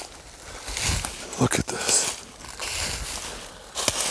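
Footsteps crunching through dry fallen leaves, several separate steps in an uneven walking rhythm.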